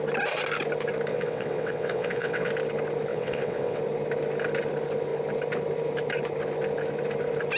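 Small clicks, scrapes and rustling of hand work on a VW Beetle's hood latch, busiest about half a second in and again near the end, over a steady low hum.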